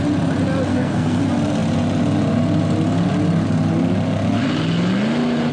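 Lifted mud truck's engine running hard under load as it churns through deep mud, with its pitch rising as it revs up near the end.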